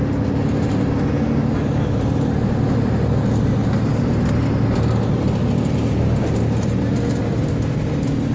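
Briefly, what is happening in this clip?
Engine and road noise heard from inside a moving vehicle, most likely a bus: a steady engine hum over tyre noise.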